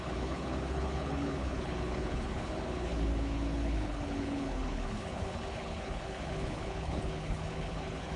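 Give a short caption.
Interior of an Alexander Dennis Enviro400 bus under way: a constant loud fan drone runs throughout.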